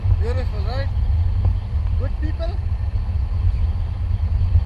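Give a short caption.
Wind rushing over an action camera's microphone in paraglider flight, a steady low rumble.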